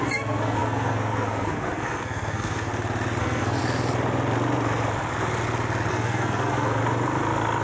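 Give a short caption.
Quad (ATV) engine running steadily while riding, its pitch rising and falling a little with the throttle, over a constant rush of noise.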